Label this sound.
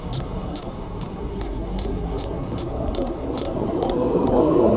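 ratchet wrench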